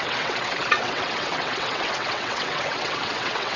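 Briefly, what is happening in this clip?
Shallow mountain creek running over rocks, a steady hiss of flowing water.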